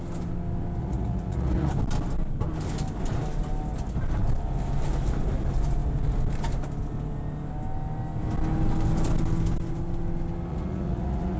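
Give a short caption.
Subaru rally car's flat-four engine heard from inside the cabin at full throttle, the revs climbing and dropping again and again through the gear changes. Gravel crackles and pings against the underside of the car throughout.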